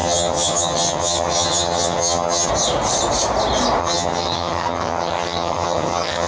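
Small birds chirping rapidly and high, about four to five chirps a second, over a steady hum of city traffic.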